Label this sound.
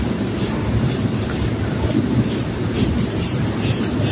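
paintbrush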